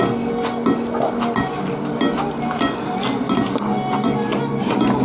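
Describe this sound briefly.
Chopsticks and tableware clinking and tapping on bowls and plates while eating, a string of irregular sharp clicks.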